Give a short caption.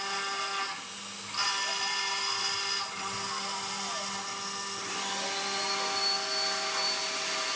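Homemade CNC router cutting wood with a 500 W spindle and a 2 mm two-flute straight bit: a steady spindle whine under the cutting noise, with the stepper motors whirring in repeated rising-and-falling glides as the axes trace a circle.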